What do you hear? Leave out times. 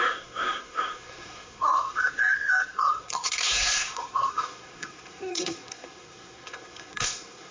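A man whistling a short tune in a few brief, wandering phrases.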